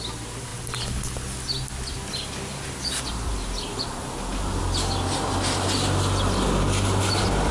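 Small birds chirping now and then, over a low rumble that grows louder with a rushing noise in the second half.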